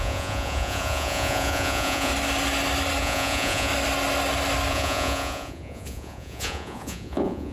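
Heat gun blowing steadily with a constant hum, switched off a little after halfway. Then come a few sharp knocks and clicks, one much louder than the rest.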